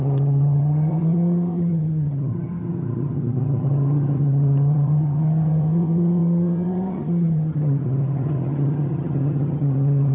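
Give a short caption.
Honda D15B7 four-cylinder with a D16Z6 VTEC head, heard from inside the car, accelerating hard through the gears.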